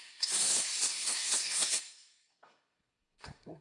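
Compressed-air blow gun blasting into a freshly tapped bolt hole in an outboard engine block to clear out metal chips and brake cleaner: a loud hiss starting about half a second in and cutting off about two seconds in. A few faint knocks near the end.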